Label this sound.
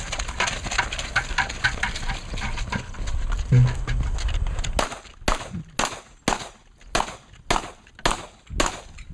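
gunshots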